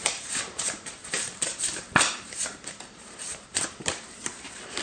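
A small deck of Citadelles character cards being shuffled by hand: an irregular run of quick card flicks and snaps.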